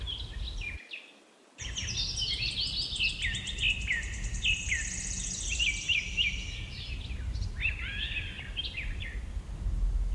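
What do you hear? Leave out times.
Birds chirping and singing, many short overlapping calls and whistles, over a low steady rumble.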